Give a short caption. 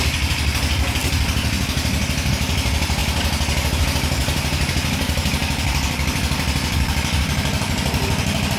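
A small engine running steadily at one speed, an unchanging low drone with an even hiss above it.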